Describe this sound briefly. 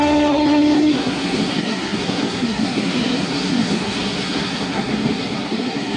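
A WAG-5 electric locomotive and its passenger coaches pass on the line with a steady rolling rumble.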